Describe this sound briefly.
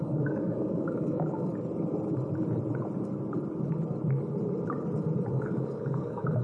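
Underwater ambience on a coral reef: a steady low rumble with many short chirps and pops scattered through it.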